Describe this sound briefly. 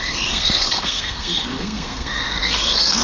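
Electric motor of a 1/8-scale ARC R8S pan car whining as it laps, the pitch rising and falling with throttle and braking.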